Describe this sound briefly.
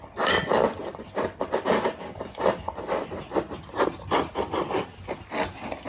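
Dogs eating dry kibble from bowls: irregular crunching and chewing with the bowl knocking.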